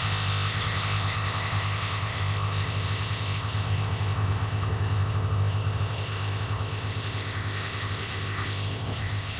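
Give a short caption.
Peterson 5710C horizontal grinder running at work grinding wood waste, a loud, steady engine drone.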